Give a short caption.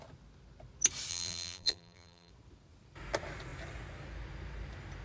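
Clicks and handling sounds in a truck crane's cab.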